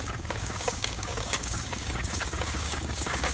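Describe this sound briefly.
Suncast plastic hose reel turning as a 100-foot garden hose is pulled off it and dragged out across grass, an irregular rustling crackle.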